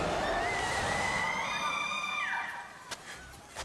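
A boy's long, held scream, rising slightly in pitch and fading away by about three seconds in as he is flung high into the air. It opens over a rush of noise.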